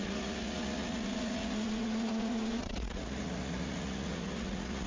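BMW E30 318is's four-cylinder engine accelerating with the pitch climbing steadily, then an upshift about two and a half seconds in: a brief break and a drop in pitch before it pulls up again. Heard from inside the cabin, with road and wind noise underneath.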